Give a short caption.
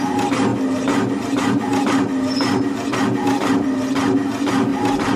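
Home inkjet printer printing a colouring page: a steady motor hum with a rapid, regular run of short strokes as the print head shuttles across and the paper feeds out.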